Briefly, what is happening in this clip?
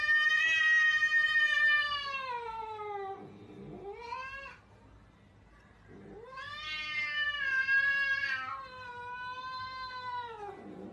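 Cat yowling in long drawn-out wails.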